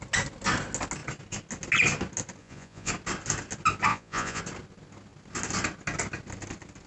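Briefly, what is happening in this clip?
Caged budgerigar and zebra finch: faint scratchy clicking and tapping of small birds moving about the cage, with a few short, high, falling chirps scattered through.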